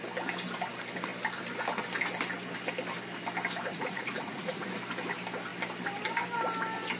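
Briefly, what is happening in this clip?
Aquarium power filters running: water trickling and dripping back into the tank in many small drips over a steady low motor hum.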